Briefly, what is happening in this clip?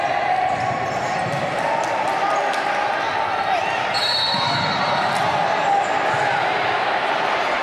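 Futsal play in a reverberant sports hall: the ball being kicked and bouncing on the wooden court, with players and spectators shouting indistinctly throughout.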